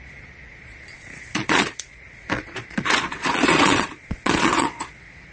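Stainless steel worm-drive hose clamps clinking and rattling against each other and a plastic storage box as they are handled, in several clusters of sharp metallic clicks from about one and a half seconds in until near the end.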